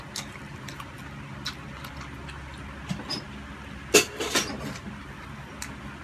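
Two people eating by hand: scattered soft clicks and mouth smacks of chewing, with a louder cluster of smacks about three and a half seconds in, over a low steady hum.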